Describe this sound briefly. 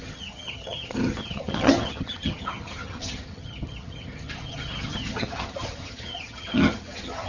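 Chickens cheeping in a steady run of short, high chirps.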